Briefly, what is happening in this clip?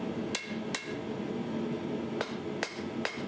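Hand hammer striking red-hot sword steel on an anvil while forging a gladius blade: fast runs of blows with short pauses between them, the anvil ringing after many strikes. A steady low rush lies underneath.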